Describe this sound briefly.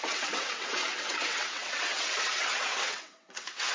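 Handling noise of a seed tray in a disposable aluminium pan being carried and slid onto a wire shelf.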